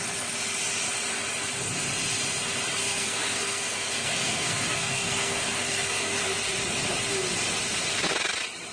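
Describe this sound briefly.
Fiber laser cutter's assist-gas jet hissing through the cutting nozzle as it cuts a fine pattern in thin sheet metal.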